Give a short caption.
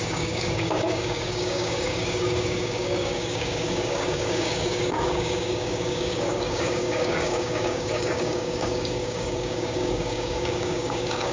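A thick curry bubbling as it simmers in a steel pan over a gas burner, over a steady hum.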